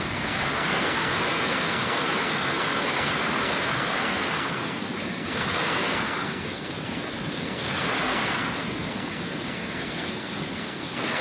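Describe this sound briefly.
Pachinko machine reach-effect sound: a loud, steady rushing roar like wind or surf.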